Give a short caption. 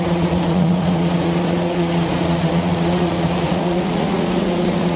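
Blade 350 QX quadcopter's four brushless motors and propellers droning steadily, recorded from the onboard camera on the aircraft itself.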